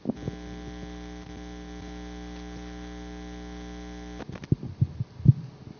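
Steady electrical mains hum on the sound system's audio line. It cuts off suddenly about four seconds in, followed by a few sharp knocks and bumps.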